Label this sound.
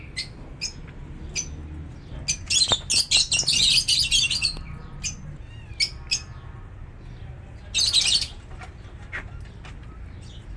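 birds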